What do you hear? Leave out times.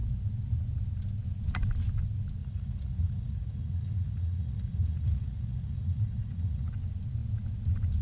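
Low steady rumble of a car driving along a paved street, heard inside the cabin, with a few short knocks and rattles here and there.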